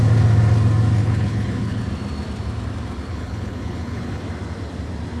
Sound effects > Other mechanisms, engines, machines
BNSF Empty Oil Train 20 mph STEREO
Stereo train recording at the famous Rochelle Railroad Park, Rochelle, IL. This is along empty oil train out of Chicago and heading west. ORTF recording with small diaphragm condensers into Sound Devices Mixpre6.